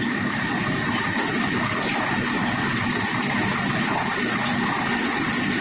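Magnetic stirrer running under a beaker, the stir bar swirling the liquid in a steady wash, with a thin steady high tone throughout and a few faint ticks.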